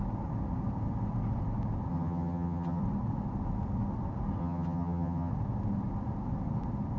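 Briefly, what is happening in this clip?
Steady engine and tyre rumble heard inside a moving car's cabin, picked up by a dashcam.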